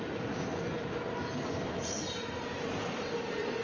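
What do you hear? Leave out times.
Double-stack intermodal freight train rolling past, its steel wheels squealing in a steady tone with clicks and clacks over the rails.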